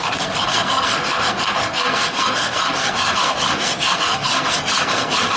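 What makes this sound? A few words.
sharpening stone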